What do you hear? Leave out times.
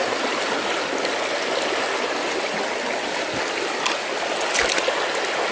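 Shallow stream water flowing and gurgling close by, stirred by gloved hands working in the shallows, with scattered sharp clicks and taps throughout.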